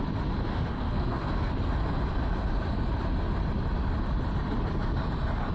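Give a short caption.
Freight train cars rolling past at speed: a steady, loud rumble of steel wheels on rail.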